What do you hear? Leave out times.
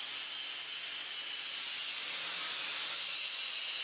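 Power grinding and cutting on the steel plates of a steam locomotive's inner firebox: a loud, steady noise with a high ringing whine, as the corroded plates are cut out for replacement.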